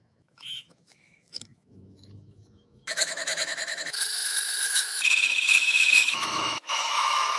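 A few faint clicks, then, about two and a half seconds in, a lathe tool starts cutting a spinning wooden handle blank: a loud rasping scrape with high, steady whining tones, which changes abruptly several times.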